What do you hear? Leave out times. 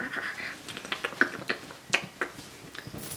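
Kittens moving on bedding while being petted: rustling fabric with a few sharp scratches and clicks.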